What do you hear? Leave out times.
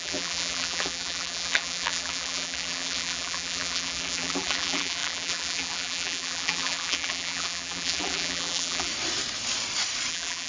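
Chicken thighs sizzling skin-side down in oil in a non-stick frying pan: a steady hiss with scattered small pops.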